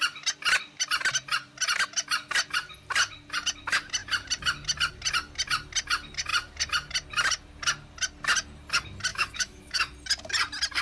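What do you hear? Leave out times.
Green junglefowl calls played as a hunting lure.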